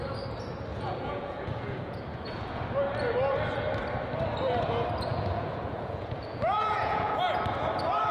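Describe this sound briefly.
Basketball bouncing on a hardwood gym floor, with sneakers squeaking and players calling out, echoing in a large hall.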